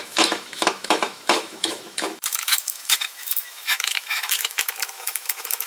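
Irregular light metal clicking and clinking of a steel crankcase assembly tool being handled: a nut spun up its threaded rod by hand and the tool's parts knocking together, turning into a rapid run of small clicks.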